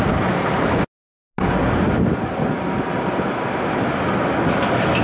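Steady rumble of hydraulic excavators working a concrete demolition site, with a few light cracks and clatters of breaking concrete near the end. The sound drops out completely for half a second about half a second in.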